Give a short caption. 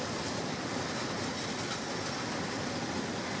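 Empty open timber wagons rolling past on the track: a steady, loud run of steel wheels on the rails, with clickety-clack as they cross the rail joints.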